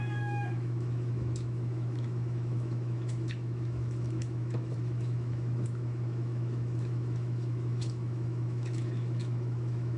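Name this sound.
rooster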